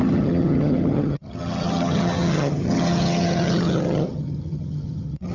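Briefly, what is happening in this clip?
Racing motorcycles (TVS Apache 200 race bikes) running hard, their engine pitch rising and falling.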